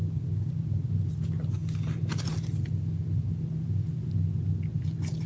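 Gloved hands handling a trading card and its clear plastic sleeve and holder: a few short crinkly plastic rustles, near the start, around the middle and near the end, over a steady low hum.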